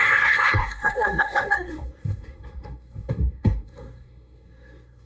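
A young girl laughing in a quick run of giggles for about two seconds, followed by a few soft taps.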